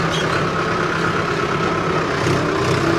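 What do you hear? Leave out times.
Mahindra Arjun 605 DI MS 4x4 tractor's diesel engine running under way, heard from the operator's seat. It holds a steady note.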